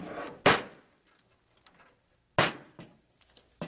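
Hard plastic parts of a Wilden P800 air-operated diaphragm pump knocking as the center section is handled and set onto the liquid chamber: a short rustle, then two loud knocks about two seconds apart and a lighter one near the end.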